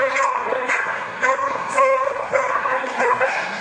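Dog barking over and over in high, rising yips, about two a second.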